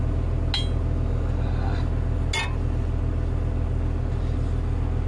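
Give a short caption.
An engine idling steadily, with occasional short metallic clinks and taps as a steel pin is worked into a dozer's track idler yoke.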